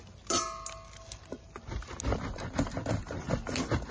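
Hard Gouda cheese being grated on a stainless steel box grater standing in a steel bowl. About half a second in there is a metallic clang of the grater against the bowl that rings briefly, followed by quick rasping strokes of the cheese across the grater, a few a second.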